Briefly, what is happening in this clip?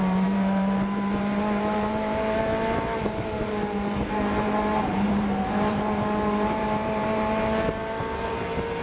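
In-cabin sound of a race Mazda MX-5's four-cylinder engine under hard acceleration on track.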